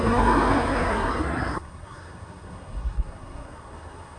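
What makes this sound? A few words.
road traffic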